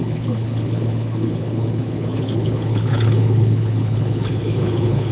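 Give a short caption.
Märklin 4122/11 live-steam toy engine running with rapid, even chuffing.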